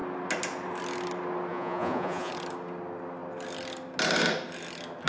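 Ratchet wrench clicking in repeated strokes as a bolt is screwed into the rear brake rotor's jacking hole, forcing the rotor, stuck fast on the hub, off. There are two louder bursts near the end.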